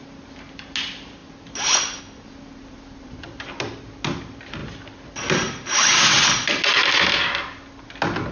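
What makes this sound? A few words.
drill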